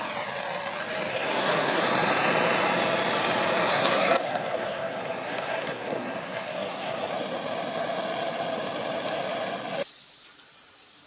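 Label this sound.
blowtorch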